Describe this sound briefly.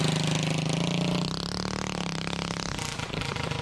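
Mini trike's small single-cylinder pull-start engine running as it is ridden, revving up and easing off several times.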